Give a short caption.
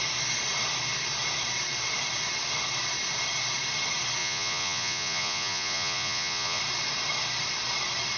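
AMMCO brake lathe making a fast cut across the face of a large brake rotor: the cutting bit's steady machining hiss with high whining tones over the lathe's hum.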